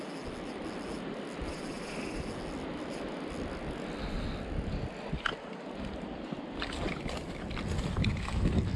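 Steady rushing of river water mixed with wind buffeting the microphone. From about six and a half seconds in, a run of knocks and scuffs and a louder low rumble join it, as someone moves along the riverbank to land the fish.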